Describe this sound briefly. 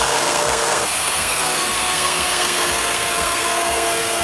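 Makita chainsaw running steadily as it cuts into a block of ice, a continuous whirring, rasping power-tool sound.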